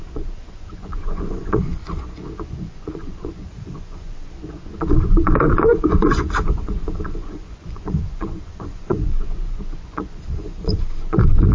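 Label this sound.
kayak water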